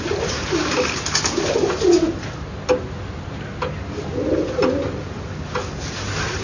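Pigeons cooing in low, repeating phrases, about four times, with scattered sharp clicks between them.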